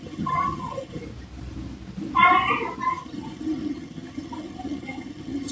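A cat meowing twice, a short call about half a second in and a louder one about two and a half seconds in, over a low steady rumble from the electric kettle heating its water.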